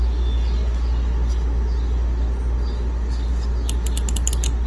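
Scroll wheel of a Razer DeathAdder V2 Mini gaming mouse rolled by a finger, giving a quick run of about eight small notch clicks about four seconds in, over a steady low hum.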